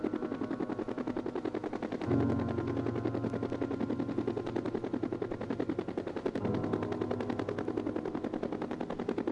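Two-bladed Huey-type helicopter hovering, its main rotor giving a rapid, even chopping blade slap over a steady engine drone. The lower drone swells for a few seconds midway.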